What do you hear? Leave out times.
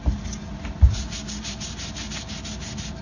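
A cloth rag rubbing and wiping steel cover plates clean with acetone, faint and intermittent.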